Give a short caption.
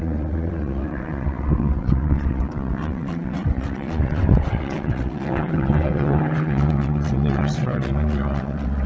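Steady hum of a honeybee colony from an open hive.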